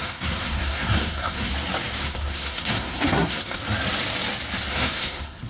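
Thin clear plastic bag rustling and crinkling as hands pull it off an RC truck, with one sharper crackle about three seconds in.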